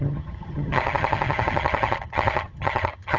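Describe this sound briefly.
Airsoft AK-pattern rifle firing full-auto bursts: about seven short bursts of rapid, closely spaced shots.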